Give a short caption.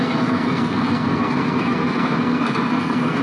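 Zillertalbahn narrow-gauge steam train going past.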